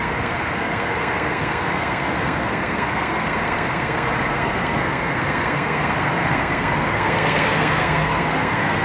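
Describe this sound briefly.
Bus engines running at a bus terminal.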